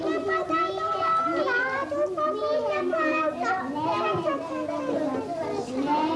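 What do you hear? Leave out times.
A group of young children's voices, several high voices overlapping and calling out at once without a pause.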